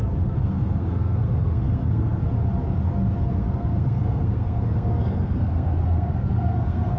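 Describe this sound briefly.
Berlin S-Bahn class 485 electric multiple unit running, heard from inside the passenger car: a steady low rumble from the wheels and track with a drive whine that rises slowly in pitch as the train gathers speed.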